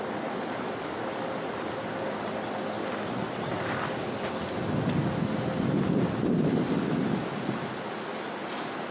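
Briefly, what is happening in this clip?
Small 12-volt DC pump of an IPC RO-Mote chemical unit running with a steady hum.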